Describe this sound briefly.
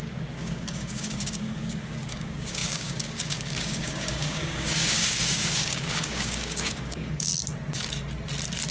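Plastic packaging rustling and crinkling in irregular bursts as a plastic courier mailer, small zip-lock bags of beads and bubble wrap are handled, over a steady low hum.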